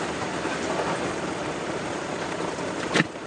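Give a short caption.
Steady rushing background noise, broken by a few sharp knocks as a handheld clamp meter is handled and set down on a tiled floor.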